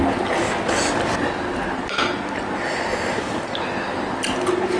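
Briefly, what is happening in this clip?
Close-up eating sounds: chewing, with wet mouth clicks and lip smacks scattered throughout, as cooked leafy greens and sambal are eaten by hand.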